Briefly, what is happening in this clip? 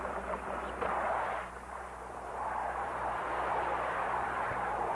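Sea water in a film soundtrack.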